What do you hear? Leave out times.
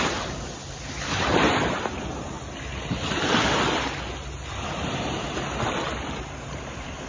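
Small waves washing in at the edge of a beach.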